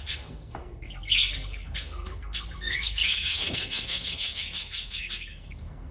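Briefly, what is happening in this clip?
Caged budgerigars chirping and squawking: a few single chirps.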